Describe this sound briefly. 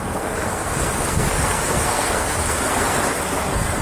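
Surf breaking and washing up on a sandy beach.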